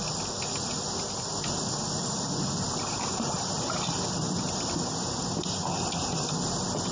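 Steady, high-pitched chirring of an evening insect chorus, with scattered sharp clicks and taps from about halfway through, a couple of them louder.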